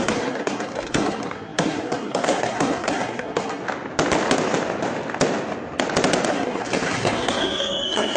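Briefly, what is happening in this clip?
Many fireworks and firecrackers going off in a continuous barrage of sharp bangs and crackling.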